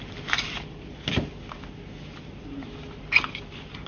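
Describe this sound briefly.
Cardboard retail box being handled: the inner tray sliding out of its sleeve, with scattered scrapes, crackles and taps of card.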